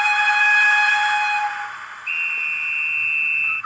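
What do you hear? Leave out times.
Sound decoder of a Roco H0 model E94 electric locomotive, played through the model's small speaker.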